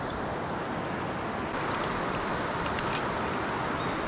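Steady rushing of river current, with a few faint ticks over it.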